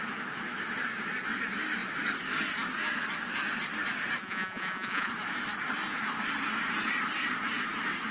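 A large flock of Indian Runner-type laying ducks quacking continuously, with many calls overlapping into a steady chatter.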